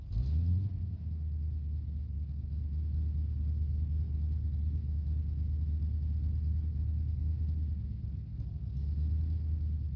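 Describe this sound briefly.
Stock 1969 Dodge Coronet 500's 440 V8 cold-started.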